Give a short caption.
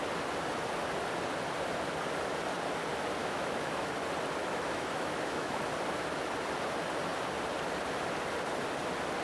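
Shallow mountain river rushing over boulders, a steady loud rush of water.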